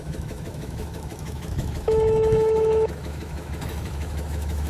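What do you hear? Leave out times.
Mobile phone ringback tone heard over a phone's speaker.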